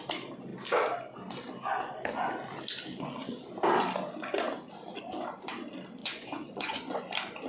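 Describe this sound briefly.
Close-up eating sounds of two people eating fried chicken.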